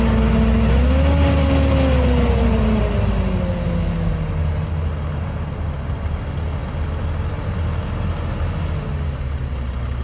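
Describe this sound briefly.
Heavy diesel lorry engine pulling away.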